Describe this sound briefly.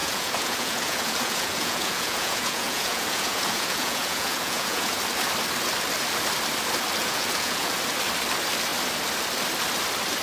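Clear, shallow mountain stream rushing over rocks: a steady, even wash of flowing water.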